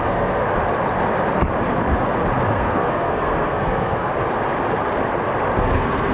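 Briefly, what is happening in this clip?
Shallow river rapids rushing over a rocky bed and around a canoe hull and wading legs: a steady, loud rush of water with a deep rumble underneath, and a few light knocks.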